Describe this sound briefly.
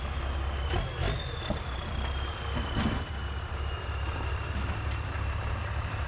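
Cummins diesel engine running steadily.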